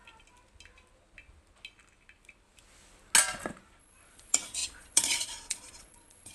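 Wire-mesh skimmer scraping and clanking against a metal kadai while scooping boiled banana-flower strands out of the cooking water. The sharpest clank comes about three seconds in, and several more follow in the last few seconds.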